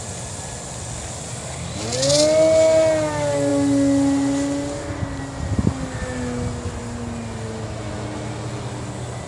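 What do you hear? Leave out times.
Radio-controlled floatplane taking off from water. A faint rushing builds as it skims the surface.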